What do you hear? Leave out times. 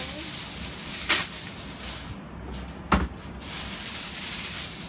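Aluminium foil crinkling and crackling as a sheet is spread over a frying pan and crumpled and pressed in to line it. The crackling is irregular.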